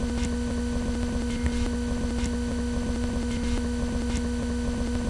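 Steady electrical hum in the recording: one low tone with fainter overtones, plus a few faint clicks.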